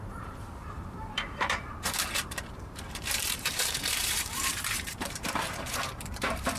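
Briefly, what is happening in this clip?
Gear being handled on a low camp table.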